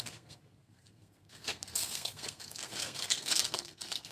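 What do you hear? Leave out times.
Foil snack packets crinkling as they are handled and cut open with scissors.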